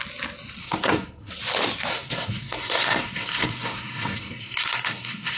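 Plastic packaging crinkling and tearing as it is pulled off a cardboard box by hand, in irregular crackling bursts.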